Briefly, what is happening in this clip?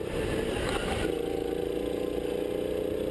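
Racing kart engine heard from the driver's seat, its pitch repeatedly climbing under throttle and dropping off, lap after lap. Several short stretches of harsh scraping noise come where it slows for the turns.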